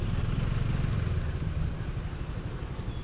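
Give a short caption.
Motor scooter riding through city traffic: its small engine running under a steady low rumble of wind on the microphone.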